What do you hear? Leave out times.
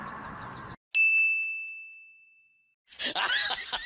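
A bright chime dings and fades.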